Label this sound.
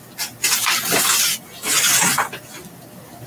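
craft knife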